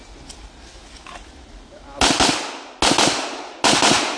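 Pistol shots fired in quick pairs: six shots, two at a time, starting about two seconds in, each followed by a short echo.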